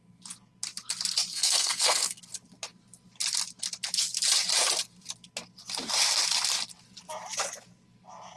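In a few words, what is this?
foil wrapper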